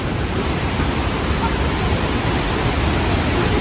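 Steady rushing of a waterfall: an even, unbroken roar of falling water.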